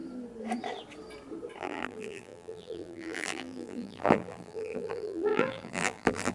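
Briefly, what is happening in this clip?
Metal putty knife scraping and spreading a thick paste of sawdust and wood glue into cracks in a wooden door panel.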